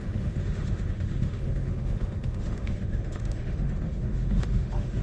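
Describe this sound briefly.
A small fishing boat's motor running steadily: a low rumble with a faint constant hum.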